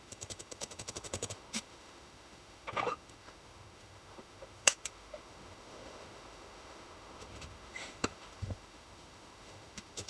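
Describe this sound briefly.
Felting needle stabbed rapidly and repeatedly through wool into a foam felting mat as a layer of wool is felted onto the core.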